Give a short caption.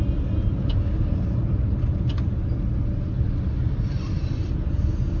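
Steady low rumble of a car driving through city traffic, heard from on board.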